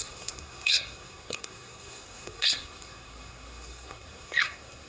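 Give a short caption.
Kisses close to a phone's microphone.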